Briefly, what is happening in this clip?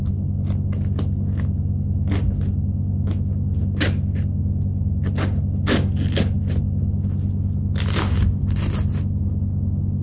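Plastic shrink-wrap and a cardboard parcel being slit with a knife and torn open by hand: irregular crackling, tearing and rustling of plastic film and cardboard, loudest in several flurries, over a steady low hum.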